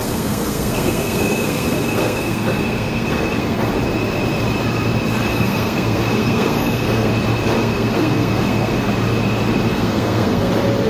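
An R179 subway train standing at the platform with its doors open, its ventilation and electrical equipment giving a steady hum. A thin high whine sounds over it for most of the time and stops near the end.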